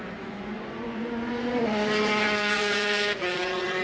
Castle Donington, UK - British Motorcycle Grand Prix 2002 ... 125 ...
British Motorcycle Grand Prix 2002 ... 125 ... free practice and qualifying ... one point stereo mic to mini-disk ... commentary ...
Derby, UK, July 2002